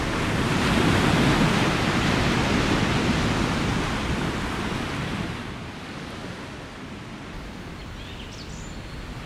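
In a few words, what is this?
surf, birds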